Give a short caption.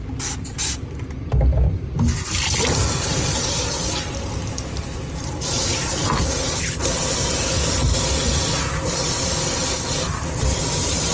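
Dishwashing at a stainless steel kitchen sink. Scattered clinks and knocks of dishes come first.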